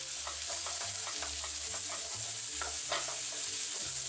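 Sliced asparagus stems, garlic and shallot sizzling in hot olive oil in a frying pan, stirred with a wooden spatula that knocks and scrapes against the pan in irregular clicks.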